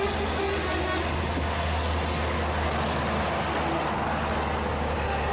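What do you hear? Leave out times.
Heavy diesel trucks driving past in a slow convoy, their engines running loud and deep, the engine note shifting up and down in pitch.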